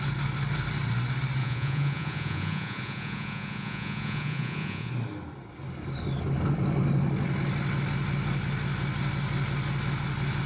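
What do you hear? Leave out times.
2004 Duramax LLY 6.6-litre V8 turbodiesel idling steadily out of its 5-inch exhaust and 6-inch AR-15-style side-exit tip.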